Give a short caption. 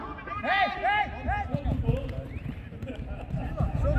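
Footballs being kicked on an outdoor pitch.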